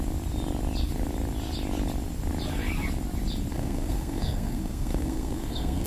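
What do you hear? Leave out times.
A cat purring steadily, close up, while a grown kitten suckles at its mother.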